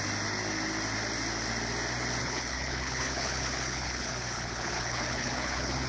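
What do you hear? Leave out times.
Single-engine Cessna's piston engine and propeller running steadily at low taxi power as the plane taxis in.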